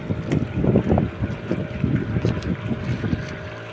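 Wind buffeting the microphone over the steady drone of the towing boat's engine, which pulls this boat along after its own engine has failed.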